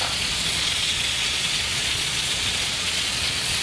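Meat sizzling steadily on a hot grill pan, an even hiss with no break.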